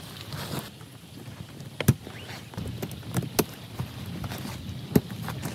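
Rain falling, with large drops landing in irregular sharp taps over a soft hiss.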